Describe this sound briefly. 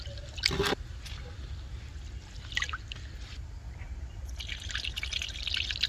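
Rice being washed by hand in a shallow terracotta bowl of water: fingers swishing through the grains, with soft, irregular splashes and trickles.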